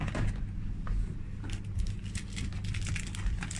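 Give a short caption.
The crinkly fabric walls and door flap of a KONG Play Spaces Bungalow, a pop-up cat play house, rustling and crackling in irregular bursts as a kitten pushes through the flap and scrabbles about.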